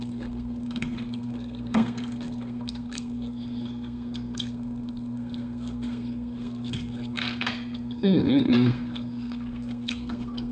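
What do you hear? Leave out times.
Close-miked eating: chewing with scattered small clicks of cutlery against a plate, over a steady low hum.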